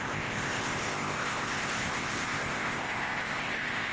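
Steady rushing water noise from a heavy thunderstorm downpour, with floodwater streaming across a tiled floor.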